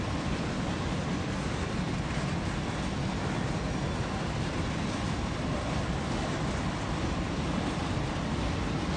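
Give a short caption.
Freight train of hopper cars rolling across a steel girder bridge: a steady rumble of wheels on rail.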